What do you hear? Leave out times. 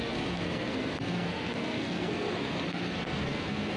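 Steady rain hiss, with four sharp taps of drops striking close by.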